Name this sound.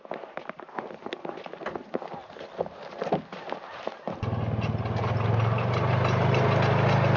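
footsteps, utility vehicle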